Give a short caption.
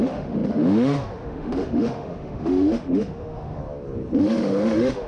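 Off-road racing motorcycle engine revving up and dropping back again and again.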